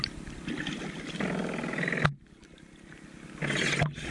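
Water sloshing and bubbling against a boat's hull, heard through a microphone at the waterline. The sound cuts off suddenly a little past two seconds in, then builds back to a rushing surge near the end.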